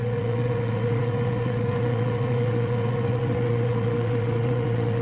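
Ankarsrum Assistent stand mixer running at its lowest speed, its motor giving a steady hum with a steady higher tone as the bowl turns flour and liquid against the roller at the start of a bread dough.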